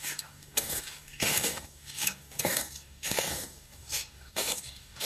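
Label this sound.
strikes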